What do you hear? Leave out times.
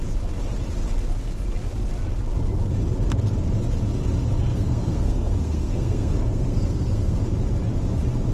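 Steady low rumble of a car's road and engine noise heard from inside the cabin while driving on a rain-wet road.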